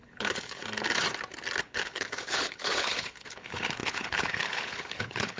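Brown kraft-paper mailer crinkling and rustling loudly as it is torn open and pulled off the items packed inside. The sound starts about half a second in and dies down near the end.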